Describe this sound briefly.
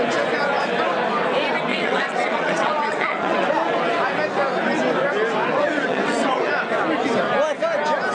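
Crowd chatter: many people talking at once in a packed room, a steady din of overlapping voices.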